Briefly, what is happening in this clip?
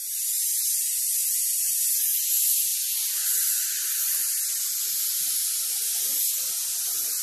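Gravity-feed paint spray gun spraying a coat of paint, run at low air pressure.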